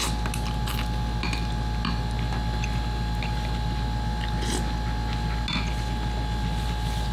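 People eating ramen noodles with forks: a slurp and chewing, and scattered clicks of metal forks against ceramic bowls, the loudest a sharp clink about five and a half seconds in.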